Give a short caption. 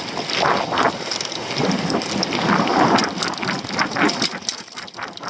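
Mountain bike descending a dirt trail at speed: wind buffeting the microphone over tyre noise on the dirt, with frequent sharp clatters and rattles from the bike over bumps.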